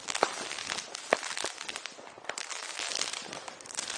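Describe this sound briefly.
Firecrackers going off.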